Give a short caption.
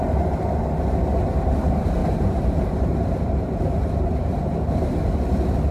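Road noise inside a car cruising on a motorway: a steady low rumble of tyres and engine that stays even throughout.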